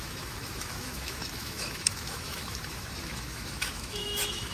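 Steady rain falling, with a low rumble underneath and a few sharp drip taps close by. A brief high tone sounds about four seconds in.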